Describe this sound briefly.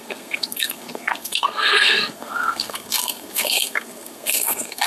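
Close-miked chewing of crispy fried chicken (tiger chicken) with many short, sharp crunches.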